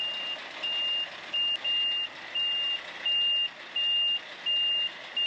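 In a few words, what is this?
reversing alarm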